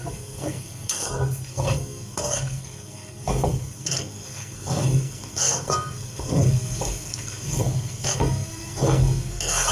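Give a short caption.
A metal spoon stirring and scraping grated coconut with dried chillies and spices around an aluminium kadai as they dry-roast, with irregular scrapes and clinks against the pan and a light sizzle.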